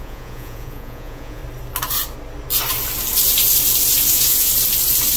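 Single-lever shower valve turned on: the handle moves with a few short sounds about one and a half seconds in, then the shower starts spraying onto the tile and settles into a steady loud hiss of water.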